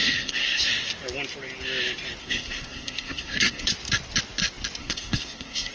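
A quick, irregular run of clicks and light knocks about halfway through, from a mud-clogged fat bike's parts being handled during a trailside repair of a chain that keeps dropping off. A faint voice murmurs before it.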